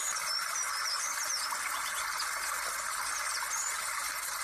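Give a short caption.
Nature-sound backing track: steady running water with birds chirping and trilling over it.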